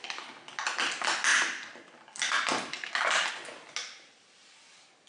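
Cardboard advent calendar door and packaging being opened and handled, crinkling and scraping in several bursts, then a single sharp click about four seconds in as the small nail polish bottle is taken out.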